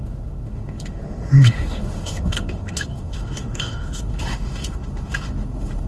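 A man chewing soft, cheese-covered fries with wet mouth clicks and smacks over a steady low hum, with a short hummed "mm" about one and a half seconds in.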